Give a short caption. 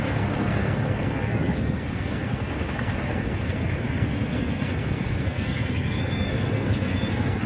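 Auto-rickshaw engine running steadily on the move through city traffic, with the rumble of passing scooters and motorcycles mixed in.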